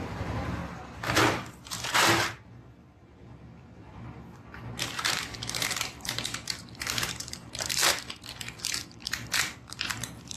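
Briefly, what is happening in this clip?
Small plastic candy packets crinkling and tearing as they are handled and ripped open by hand, with a dense run of sharp, irregular crackles.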